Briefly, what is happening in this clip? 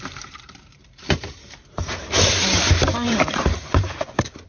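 Cardboard product boxes and tissue paper being handled and shifted inside a shipping box: a run of short knocks and taps.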